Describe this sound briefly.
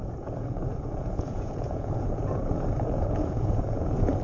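A mountain bike riding over a rough dirt trail, heard close to the handlebars: a steady rumble of the knobby tyres on dirt and stones.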